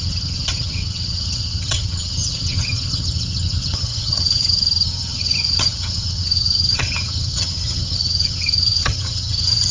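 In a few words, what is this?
chopping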